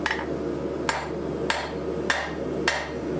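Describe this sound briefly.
Hand hammer striking red-hot rebar blade steel on an anvil.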